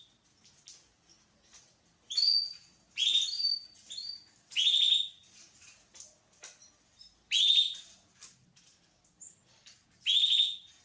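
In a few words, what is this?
canary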